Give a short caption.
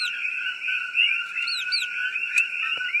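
Dense night chorus of frogs calling steadily, many rapid calls overlapping without a break.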